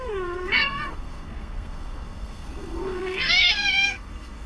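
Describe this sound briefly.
Grey cat meowing in three drawn-out calls whose pitch wavers up and down.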